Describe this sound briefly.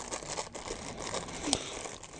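Thin clear plastic wrapping crinkling as it is handled and peeled off a small plastic model railway buffer stop.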